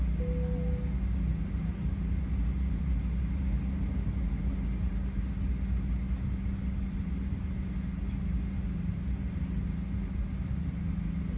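Steady rumble of a Boeing 737-800's CFM56 jet engines and airflow heard inside the passenger cabin. A two-note high-low cabin chime sounds at the start, its lower note ending about half a second in.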